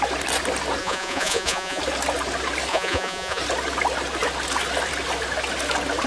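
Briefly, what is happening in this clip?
Shallow rocky stream trickling and flowing steadily over stones.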